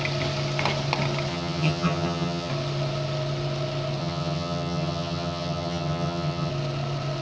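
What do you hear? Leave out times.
Fork beating eggs in a plate.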